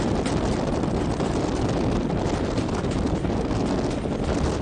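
Wind buffeting the microphone held at the window of a moving passenger train carriage, over the steady rumble of the train running along the track.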